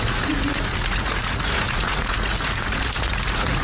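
Sparse, light crackles and ticks over a steady hiss.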